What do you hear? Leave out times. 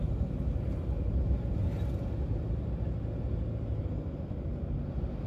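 Road traffic noise: a steady low rumble of passing vehicles.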